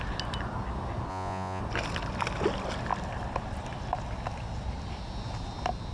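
Steady low rumble of wind on the microphone, with a scattered dozen or so short sharp clicks and brief chirps, clustered around the middle and again near the end.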